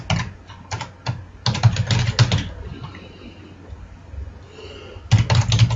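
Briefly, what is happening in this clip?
Typing on a computer keyboard: runs of quick keystrokes broken by short pauses.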